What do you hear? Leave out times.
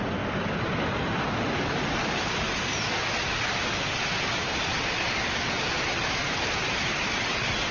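E5 and E6 series Shinkansen high-speed trains passing through a station at speed: a steady rushing noise.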